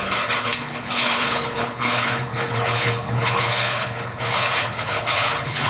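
Half-bag chain-drive mortar mixer running empty: its electric motor hums steadily under a metallic rattle from the chain drive and turning paddles, which swells and fades in an even pulse.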